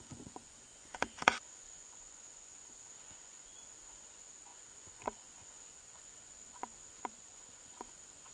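A steady, high-pitched insect drone from the forest, stronger from about one and a half seconds in, with a few scattered sharp clicks and crackles.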